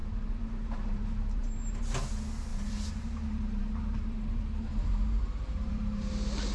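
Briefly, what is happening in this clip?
Dennis Eagle Elite 6 refuse truck's diesel engine running steadily with the PTO engaged, driving the rear compactor that scrapes and rams the waste to the front, heard from inside the cab.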